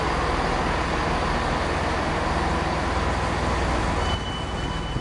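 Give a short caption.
A Chiltern Railways Class 165 diesel multiple unit passing slowly at close range, its underfloor diesel engines running with a steady drone over wheel and rail noise.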